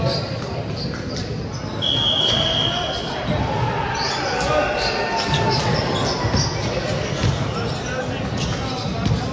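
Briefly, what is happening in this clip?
Echoing sports-hall sound between volleyball rallies: players' voices and chatter, with a ball bouncing on the wooden court several times.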